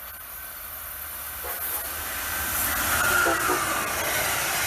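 Amtrak passenger train passing at speed: the rumble and rush of its wheels on the rails grows louder as it approaches and is loudest about three and a half seconds in as the cars go by, with a faint whine at the peak.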